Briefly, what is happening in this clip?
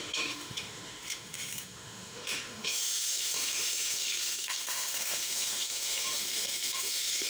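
Cumin seeds and curry leaves crackling and spluttering in hot oil in an aluminium pot.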